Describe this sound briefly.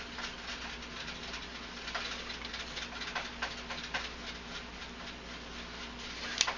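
Nylon paracord rustling and swishing as it is pulled through loops and drawn tight into Cobra knots, with many small scratchy ticks and a few sharper swishes, over a faint steady hum.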